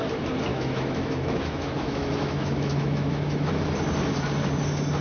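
Railcar running through a station yard, heard from the driver's cab: a steady motor hum over running noise, with faint clicks from the wheels. A thin high whine comes in about four seconds in.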